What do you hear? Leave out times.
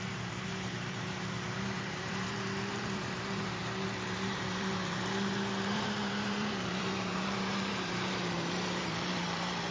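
Diesel engine of a competition pulling tractor running flat out under full load while it drags the weight sled, its single stack belching black smoke. The engine note holds steady.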